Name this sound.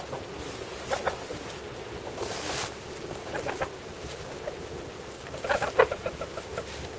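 goose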